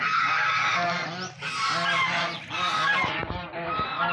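A flock of white domestic geese with goslings honking over and over, several birds' calls overlapping with hardly a pause. These are agitated geese, ready to attack anyone who comes close to their goslings.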